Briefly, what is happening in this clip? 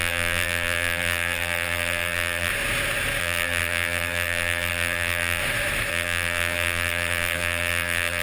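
Helicopter in flight, heard from inside the cabin: a steady, loud rotor and engine noise.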